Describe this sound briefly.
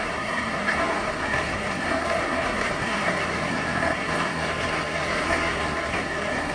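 Taotao 150cc ATV's single-cylinder four-stroke engine running at a steady speed as the quad rides along the trail.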